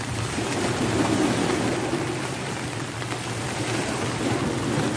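Steady rumble of surf washing against the rocks of a breakwater, mixed with wind and rain noise.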